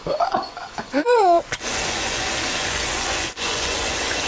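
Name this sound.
bathtub faucet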